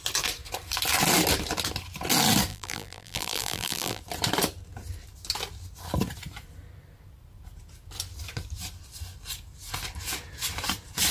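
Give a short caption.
Foil wrapper of a Pokémon Lost Thunder booster pack being torn open by hand, in a run of ripping and crinkling bursts.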